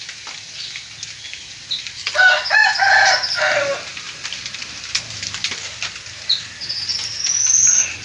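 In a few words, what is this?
rooster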